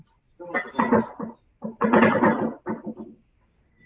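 Indistinct talking in two short bursts, words not made out, over a video call.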